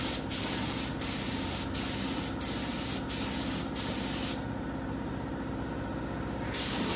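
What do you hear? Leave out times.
Gravity-feed air spray gun spraying clear coat: a loud hiss of compressed air and atomised paint.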